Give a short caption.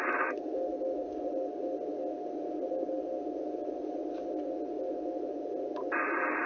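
ICOM IC-746 HF transceiver receiving in CW mode: band hiss from its speaker with a weak Morse code signal keyed on and off as a faint tone.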